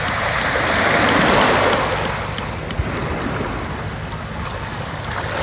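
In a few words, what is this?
sea waves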